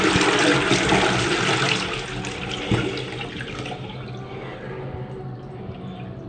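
Toilet flushing: water rushing and swirling through the bowl, then fading away from about two seconds in, leaving a quieter steady sound with a faint hum.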